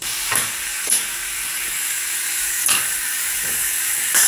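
Automated production line with gantry robot and handling station at work: a steady hiss starts just after the beginning, with four sharp mechanical clicks spread through it and a faint steady hum underneath.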